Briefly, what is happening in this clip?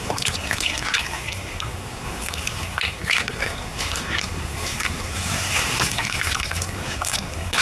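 Water sloshing and trickling as hands rub and rinse small fish in a basin, in irregular bouts with sharp drips and splashes.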